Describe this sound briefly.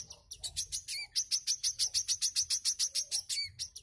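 Caged songbird (a 'wiceh' kept for training other birds) singing long, very fast trills of high repeated notes in several bursts.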